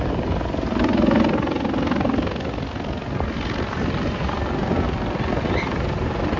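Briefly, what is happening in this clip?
AgustaWestland AW159 Wildcat helicopter flying overhead, its twin turboshaft engines and main rotor making a steady, rapid chop.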